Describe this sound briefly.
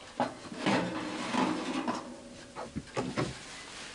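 Metal baking dish pulled out over the wire rack of a small DeLonghi countertop convection oven.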